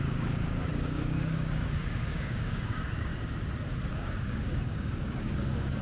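Street ambience dominated by a steady low rumble of motor traffic, with an engine hum rising and fading near the start and again near the end, and faint chatter of people.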